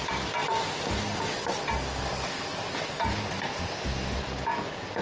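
A wooden spoon stirring a chopped-tomato and vegetable sauce in a stainless-steel pot over a steady sizzle. It gives irregular knocks against the pot, about two a second, some with a short metallic ring.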